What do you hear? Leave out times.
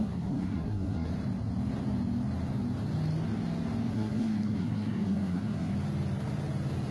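Monster truck engines running hard at full throttle, their pitch rising and falling as the trucks race side by side.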